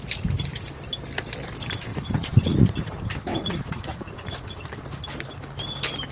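A herd of zebu cattle walking on a dry dirt track: scattered irregular clicks and soft knocks of hooves, with a few duller thuds about two and a half seconds in and one short high chirp about five and a half seconds in.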